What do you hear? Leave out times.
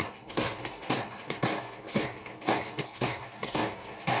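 Mechanical power hammer forging a red-hot steel spade blank.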